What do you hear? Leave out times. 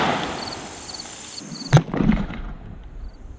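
Rifle shot from a 16-inch Daniel Defense DDM4v11 carbine firing a .223 Remington round.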